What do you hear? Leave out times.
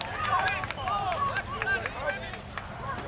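Many overlapping voices calling and chattering at once from players, coaches and sideline spectators at a youth football game, mostly high children's and adults' shouts with no one voice clear, mixed with scattered sharp clicks.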